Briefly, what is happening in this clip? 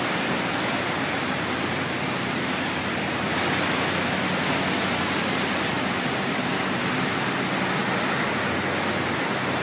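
Steady rush of water and wind from a motor yacht under way, with a low steady engine hum underneath.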